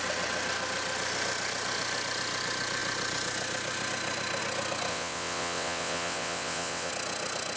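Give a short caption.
Perkins 1104D four-cylinder diesel engine running steadily after an overhaul, fitted with a replacement Bosch fuel-injection pump.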